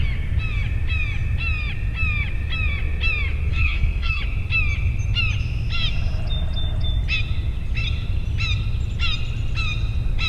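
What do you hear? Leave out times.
Several songbirds singing and calling over a steady low wind rumble.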